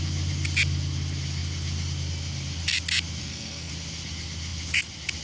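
A cicada giving several short buzzing squawks as it is poked by a finger, over a faint background cicada chorus. A low steady hum runs underneath and drops off about two and a half seconds in.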